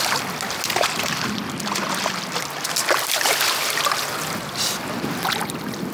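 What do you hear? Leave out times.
Steady rush of river current, broken by several short, sharp splashes and knocks.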